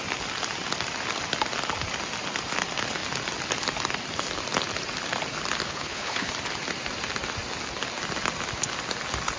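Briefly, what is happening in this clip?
Steady rain falling, with a continuous hiss and many individual drops pattering sharply.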